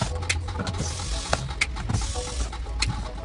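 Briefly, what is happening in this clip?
Fast-forwarded handling of a plastic laptop bottom case.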